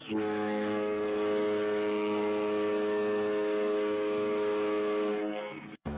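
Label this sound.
ship horn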